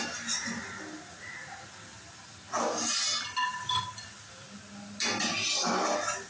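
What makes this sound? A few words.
spoon and wok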